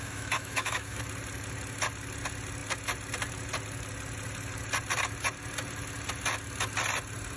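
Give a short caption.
BMW petrol engine idling, a steady hum with irregular sharp ticks and clicks over it, the unexplained engine noise being searched for.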